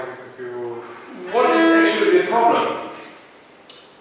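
Cello bowed in a few sustained notes, the longest held about a second near the middle, then fading. The tone is "not really clean" and the response "a bit slow", from strings sitting too deep in their bridge notches.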